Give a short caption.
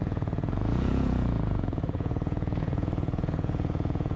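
A quad's single-cylinder engine idling steadily close to the microphone.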